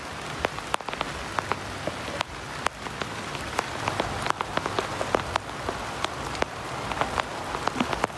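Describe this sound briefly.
Heavy rain falling steadily, with many sharp taps of drops striking close by.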